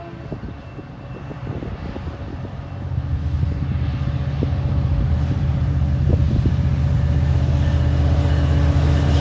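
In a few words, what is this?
train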